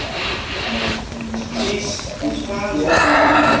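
A person sniffing a glass of lager to take in its aroma: faint breaths, then a louder sniff near the end.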